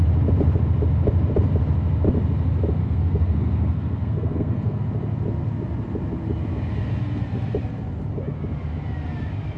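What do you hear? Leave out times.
Caterpillar C13 diesel engine and ZF Ecomat automatic transmission of a NABI 416.15 transit bus, heard from inside at the rear.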